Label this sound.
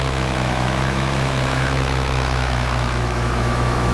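engine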